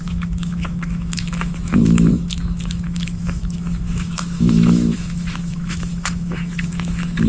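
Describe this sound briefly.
Newborn French bulldog puppies suckling at their mother's teats, with many small wet clicks and smacks.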